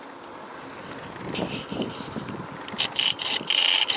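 Bicycle riding on a paved road, heard from a camera on the bike: a low rumble of tyres and wind, then loud clicking and rattling from the bike in the last second and a half.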